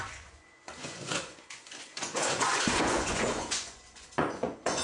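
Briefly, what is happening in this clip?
Kitchen cabinets being torn out with a pry bar: a string of sharp knocks, bangs and cracks as wood and fasteners are pried loose.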